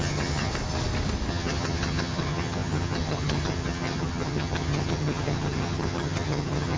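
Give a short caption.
Coal hopper cars of a freight train rolling past, a steady rumble with the wheels clicking over rail joints.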